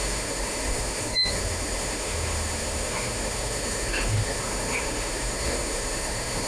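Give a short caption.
Kitchen worktop sounds: a saucepan of spiced sugar syrup simmering quietly.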